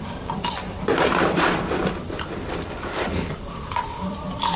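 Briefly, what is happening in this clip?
Paper popcorn bag rustling and crinkling in several separate bursts as a hand digs in for handfuls of popcorn, mixed with the crunch of eating it.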